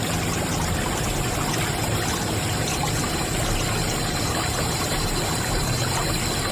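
A thin stream of water trickling steadily from a miniature pump spout and along a plastic irrigation channel onto sand, with a low hum underneath.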